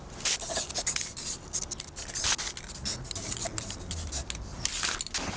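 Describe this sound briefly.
Aerosol spray-paint can hissing in repeated short bursts, with wind rumbling on the microphone.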